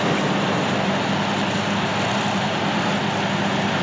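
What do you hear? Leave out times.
Steady, loud running of a John Deere self-propelled forage harvester chopping standing corn for silage and blowing it into a wagon. A John Deere 8245R tractor's Final Tier 4 diesel engine runs alongside it, pulling the silage wagon.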